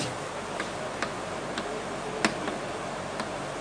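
Chalk clicking and tapping against a blackboard while figures are written: a handful of short, sharp, irregular taps over a faint steady hiss, the loudest a little under two and a half seconds in.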